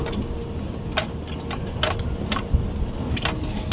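Irregular sharp clicks and rattles, about two a second, over a steady low rumble, as things knock and rattle while the ground shakes in an earthquake.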